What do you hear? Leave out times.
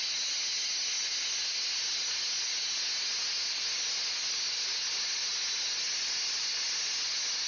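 Waterjet cutting machine humming with several steady tones.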